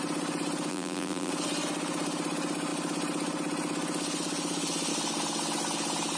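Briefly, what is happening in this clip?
Single-cylinder 'dompeng' diesel engine running steadily with a knocking beat, driving a table circular saw whose blade spins at speed.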